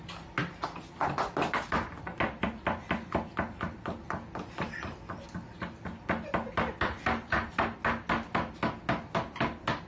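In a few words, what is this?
dog tail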